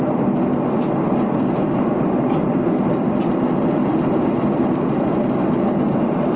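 Steady cabin noise of a Ryanair Boeing 737-800 airliner in flight, a constant roar of jet engines and airflow heard from inside the cabin.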